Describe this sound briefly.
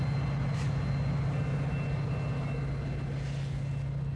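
Diesel locomotives running with a steady low drone.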